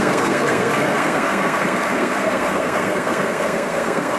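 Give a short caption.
7¼ inch gauge Sweet William model steam locomotive running on compressed air with its wheels turning free, a fast run of rapid exhaust beats mixed with loud hissing air from its open cylinder drain cocks. It slowly gets a little quieter.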